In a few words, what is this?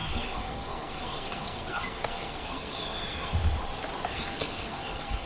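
birds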